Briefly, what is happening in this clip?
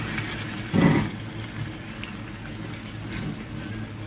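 Fried bread crumbs soaked with milk and sugar sizzling and simmering faintly in a pan on a low flame.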